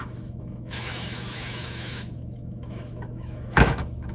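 A hiss of cooking spray, lasting just over a second, greasing a disposable aluminium foil pie pan. A single sharp knock follows near the end.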